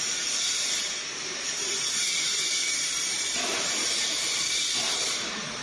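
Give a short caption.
Steady machine-shop noise.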